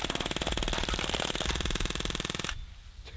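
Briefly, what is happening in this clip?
Full-auto MP40-replica BB submachine gun firing two long bursts, a very fast rattle of shots.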